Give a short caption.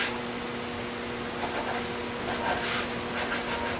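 Pencil sketching on drawing paper.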